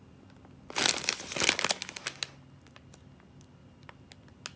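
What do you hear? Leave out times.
Plastic bag of chilled yakisoba noodles crinkling as it is handled and squeezed, in several bouts separated by short quiet gaps.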